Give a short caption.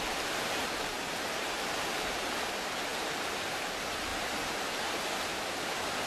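Small mountain stream rushing down short cascades over rocks, a loud, steady rush of falling water.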